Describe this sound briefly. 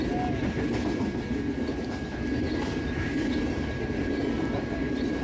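Coal hopper cars of a loaded freight train rolling past close by: a steady, loud rumble of steel wheels on rail, with clickety-clack over the rail joints and scattered sharp clicks. A thin steady high tone runs underneath.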